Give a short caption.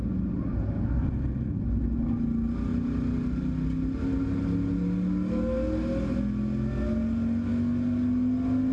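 Chevrolet Camaro race car's V8 engine under hard acceleration, heard from inside the stripped cabin: the revs climb in long pulls and drop off sharply several times as the driver shifts or lifts.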